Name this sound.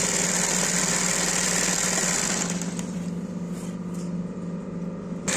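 sewing machine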